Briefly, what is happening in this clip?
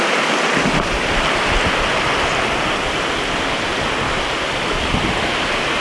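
Mountain stream rushing steadily over and between boulders.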